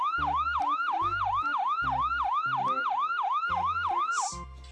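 Ambulance siren in a fast yelp, its pitch sweeping down and snapping back up about four times a second. It cuts off near the end.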